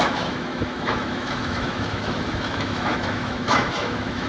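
Heavy tracked demolition machinery, excavators and a crawler bulldozer, working with a steady diesel engine drone. Short metallic clanks and crashes of debris come at the start, about a second in, and near the end.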